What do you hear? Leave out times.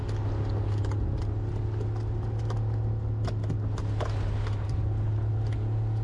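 Small fishing boat's motor running steadily under way, a constant low drone with frequent sharp knocks and clatter throughout.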